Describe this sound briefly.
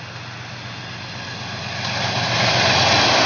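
Coal train passing close by.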